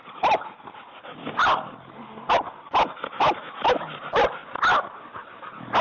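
Hog-hunting dog barking repeatedly, about nine short, sharp barks at irregular half-second to one-second gaps, baying at a caught hog.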